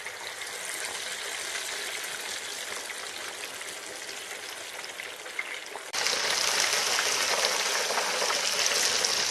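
Chicken drumsticks deep-frying in hot oil, a steady sizzle with fine crackling. About six seconds in it suddenly jumps louder and brighter.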